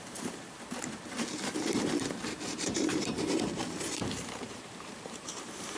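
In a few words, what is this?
paper rustling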